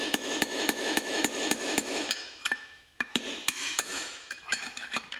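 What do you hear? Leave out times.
Club hammer striking a metal drift against the old outer bearing race in a rear brake drum, knocking the race out of its bore.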